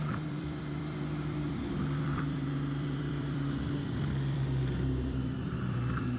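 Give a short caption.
Sports car engine running at steady low revs in slow traffic, its drone stepping up and down in pitch a few times.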